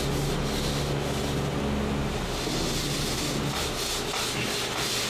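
A whiteboard duster rubbing back and forth over a whiteboard, wiping off marker writing.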